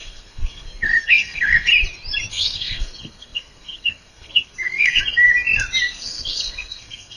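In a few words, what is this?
bird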